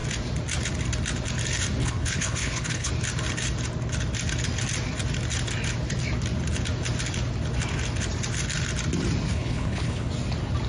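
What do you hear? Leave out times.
Plastic 3x3 speedcube being turned very fast, a dense run of rattling layer-turn clicks over a steady venue hum.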